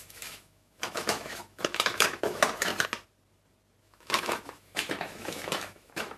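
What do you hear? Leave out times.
Plastic bags (shiny anti-static bags and small clear bags of parts) crinkling as they are handled and lifted out of a box, in irregular bursts with short pauses.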